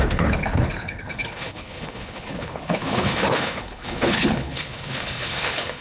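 A thump and a squeaky creak, like a door, then rustling and knocks as a household fridge is opened and searched through, with another knock near the end.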